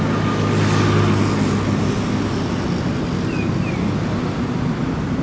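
Road traffic: a steady engine hum with a vehicle passing, loudest about a second in. About three and a half seconds in there are two short high chirps, likely from a bird.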